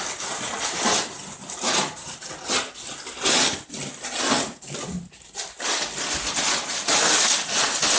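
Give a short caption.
A dog ripping open paper gift wrapping with its mouth, the paper crinkling and tearing in irregular bursts.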